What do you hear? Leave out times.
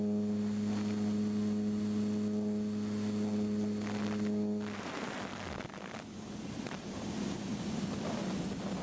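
Electric motor and propeller of an Art-Tech Diamond 2500 RC motor glider running at a steady pitch, recorded from a camera on board.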